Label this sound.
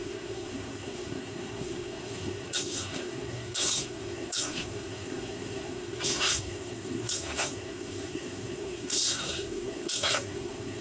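wok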